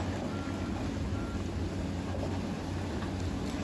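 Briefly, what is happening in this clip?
Heavy crawler dozer's diesel engine running steadily.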